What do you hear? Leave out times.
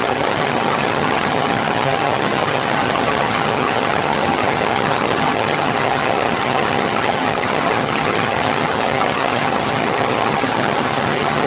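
Stream water rushing over rocks: a loud, steady rush with no breaks.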